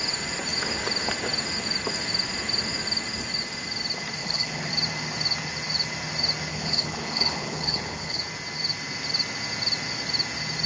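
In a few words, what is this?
insects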